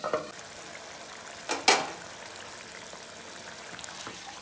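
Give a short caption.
Potatoes in gravy simmering in a metal kadai on a gas stove, a steady bubbling hiss.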